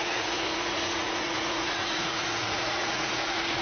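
Gas cutting torch hissing steadily as it cuts through the steel of an artillery shell casing.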